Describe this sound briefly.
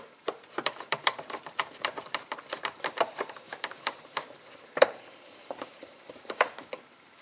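Hard plastic clicks and knocks as a chainsaw's top cover is pressed into place and screwed down with a screwdriver: irregular taps and clatter.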